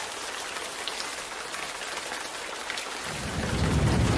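Steady rain hiss from a thunderstorm. About two and a half seconds in, a low rumble of thunder starts and builds.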